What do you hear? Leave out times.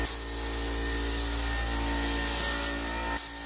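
Gravity-feed air spray gun spraying primer.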